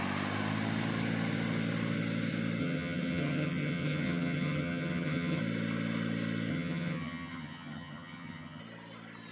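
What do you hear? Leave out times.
Diesel tractor engines working flat out in a tug-of-war pull, the nearer orange SAME 45 hp tractor's engine giving a loud, steady drone at full throttle.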